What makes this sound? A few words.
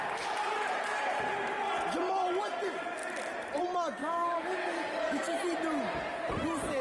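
crowd shouting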